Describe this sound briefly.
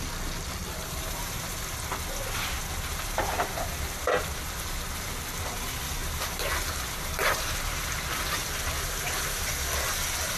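Ground meat sizzling and simmering in its juices in a frying pan, with a few sharp clicks of a metal spoon against the pan as it is stirred.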